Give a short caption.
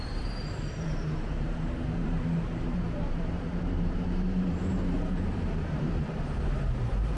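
Steady traffic noise on a busy multi-lane city road.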